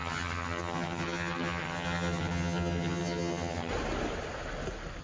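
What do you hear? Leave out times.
Subaru Forester's flat-four engine revving under load as it drives through a muddy, water-filled rut, with mud and water splashing from the tyres.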